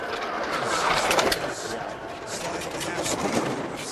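Skeleton sled's steel runners rushing over the ice as it passes a trackside microphone, the noise swelling about a second in and then easing, with short clicks and knocks on top.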